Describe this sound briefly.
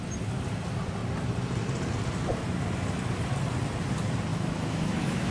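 Road traffic of cars and motorbikes running past a railway level crossing.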